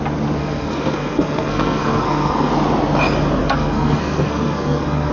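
A motor vehicle runs with a steady low hum, and its rushing road noise swells through the middle. Two light sharp taps come through, one about one and a half seconds in and one near four seconds.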